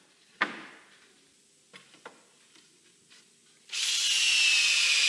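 A power drill driving a long screw into a wooden beam: after a few faint knocks, the drill starts about three and a half seconds in, runs with a steady high whine that sags slightly, and winds down near the end.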